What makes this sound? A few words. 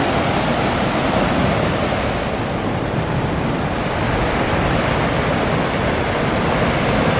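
ocean waves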